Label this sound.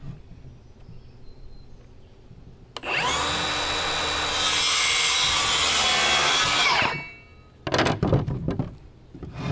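power saw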